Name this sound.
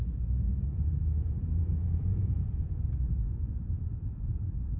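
car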